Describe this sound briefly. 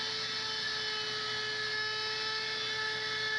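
Die grinder fitted with a V-groove router bit running with a steady high whine as it routes rings into a spinning wooden rosette blank on a metal lathe.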